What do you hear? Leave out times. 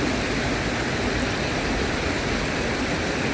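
Steady rush of a shallow urban stream flowing over rocks and a low weir.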